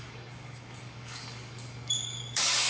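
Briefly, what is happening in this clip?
Steel training longswords meeting in a fencing exchange.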